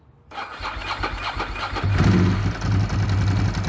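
Ducati 916's 90-degree V-twin engine being started on the electric starter: it cranks for about a second and a half, catches about two seconds in, and settles into a steady idle. It is being started for a charging-system test with a multimeter on the battery.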